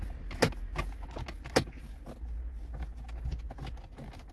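Small plastic clicks and rattles from a hand working the manual heater/AC control dials and lever on a Kia Morning's dashboard panel, with two sharper clicks in the first two seconds, over a low steady hum.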